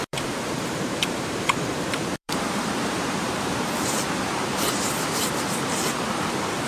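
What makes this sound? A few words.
background noise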